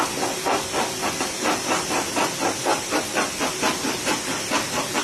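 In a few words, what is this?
pencil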